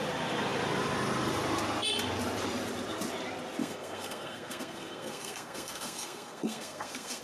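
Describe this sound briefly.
Busy background of indistinct voices and general market noise.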